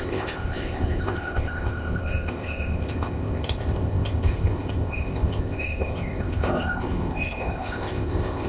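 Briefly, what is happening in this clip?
Theme-park railway train rolling along the track: a steady rumble of the coaches on the rails.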